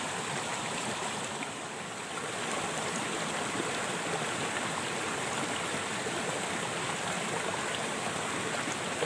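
Shallow rocky stream flowing steadily over stones: a continuous, even rush of running water.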